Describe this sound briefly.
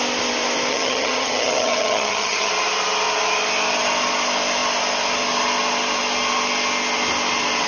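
A steady electric motor runs, like a vacuum or power-tool motor.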